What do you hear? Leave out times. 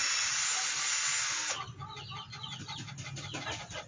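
Cordless drill running steadily with a high whine, boring into a small carved wooden pipe.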